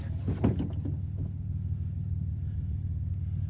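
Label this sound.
vehicle engine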